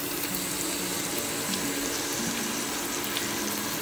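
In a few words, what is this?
frying food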